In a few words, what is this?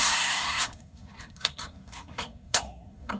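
power tool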